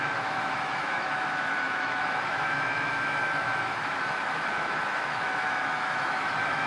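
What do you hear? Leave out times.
Cummins NTC 300 diesel engine of a Kenworth C500 roll-off truck running at raised speed, driving the PTO hydraulic pump as the hoist lifts and tilts a loaded roll-off container. A steady whine over the engine drifts slowly up and down in pitch as the engine speed varies.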